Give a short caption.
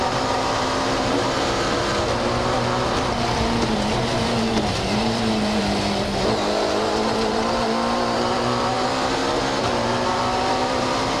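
Fiat 131 rally car's engine heard from inside the cockpit, running hard at stage speed.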